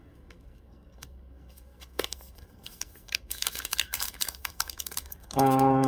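A hockey card pack wrapper crinkling and crackling as it is torn open by hand. It starts about two and a half seconds in after a single click, and the crackle goes on to the end.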